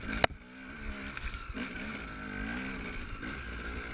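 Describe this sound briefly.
Dirt bike engine revving up and down through rough off-road riding, with knocks and clatter from the bike.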